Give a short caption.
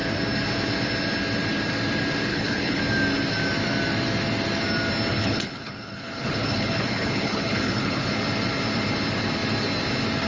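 Floatplane engine and propeller running at low taxi power on the water.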